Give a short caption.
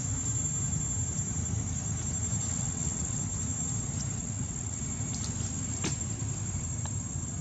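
Forest ambience: a steady, high-pitched insect drone over a low rumble.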